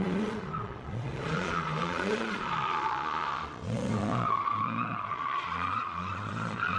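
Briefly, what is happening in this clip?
A drift car's engine revving hard up and down while its tyres squeal through long slides. This comes in two runs.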